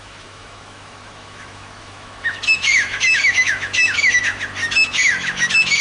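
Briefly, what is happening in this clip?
Black francolin calling.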